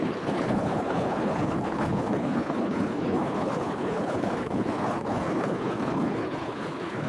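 Four-engined Airbus A340 airliner on its take-off roll, its jet engines at take-off thrust making a loud, steady rushing roar.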